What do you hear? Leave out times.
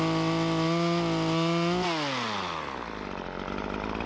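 Two-stroke chainsaw cutting a felling notch into a small tree trunk.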